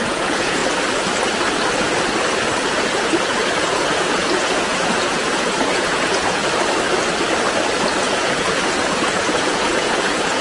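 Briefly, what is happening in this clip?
Shallow forest stream running over rocks, a steady rush of water.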